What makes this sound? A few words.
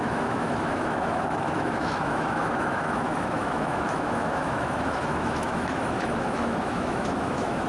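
traffic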